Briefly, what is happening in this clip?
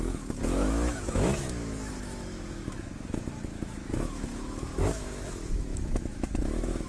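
A trials motorcycle engine running close to the rider, blipped and revved in repeated short bursts that rise and fall in pitch as the bike is worked over rocks and steps.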